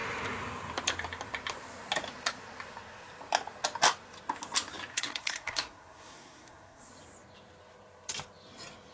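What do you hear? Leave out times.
Kitchen utensil noises: a knife and spoon clicking and scraping against a plastic crème fraîche tub and a stainless steel bowl as the cream is scraped into the chopped herbs. A scraping hiss comes first.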